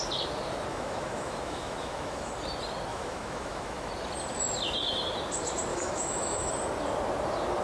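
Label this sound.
birds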